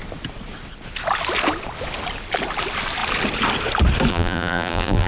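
Handling noise on a fishing kayak while a hooked bass is played on a bent rod: low rustle and light knocks of rod and gear against the deck, with a couple of sharper knocks about four and five seconds in.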